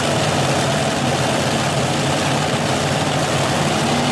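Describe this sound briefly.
A multi-engine modified pulling tractor running after its pull, its engines idling and blipped up now and then.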